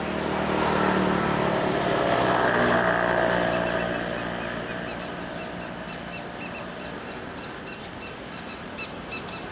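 A motor vehicle's engine running, growing louder to a peak about three seconds in and then fading away. From about five seconds in, faint short high pips repeat evenly, a few each second.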